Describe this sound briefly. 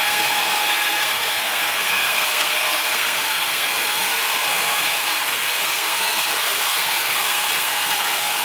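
MKS1200 automatic horizontal band sawmill running and sawing through logs: a steady rasping hiss of the band blade in the wood over a steady machine hum.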